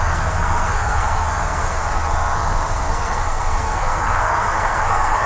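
Steady hiss over a low rumble, with no distinct sound standing out: background noise held during a silent pause in an EVP recording.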